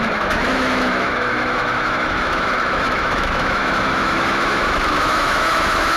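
Kawasaki Ninja 250R's parallel-twin engine running at speed on track, heard from onboard over strong wind rush. The revs drop at the start, then hold fairly steady and climb slowly toward the end as the bike leans through a corner.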